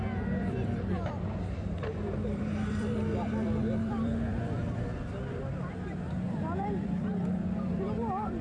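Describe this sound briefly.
Engines of two circuit racing cars, a 1996 Renault Laguna BTCC touring car and a BMW E30 Group H hillclimb car, running at racing pace.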